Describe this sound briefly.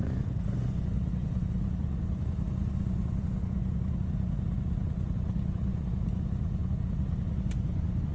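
ATV engine running under a rider on a rough trail.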